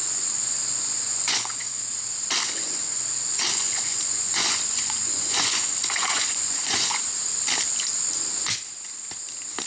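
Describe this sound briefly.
A hoe chopping into a muddy earth bank.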